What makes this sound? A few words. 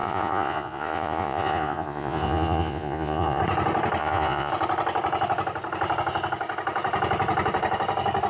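boat engine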